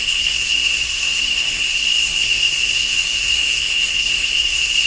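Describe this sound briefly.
Rainforest insect chorus. First comes a steady, high daytime drone of insects with one dominant pitch.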